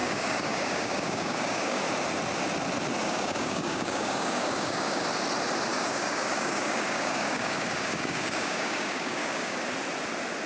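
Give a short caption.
Ocean surf breaking and washing up the beach, a steady rush that swells and eases.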